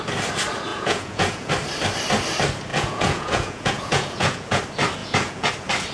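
A paintbrush stroking back and forth on a stretched oil-painting canvas in short, evenly spaced strokes, about three a second, working linseed oil into the wet surface.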